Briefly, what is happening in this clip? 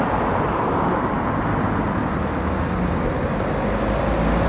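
Road traffic.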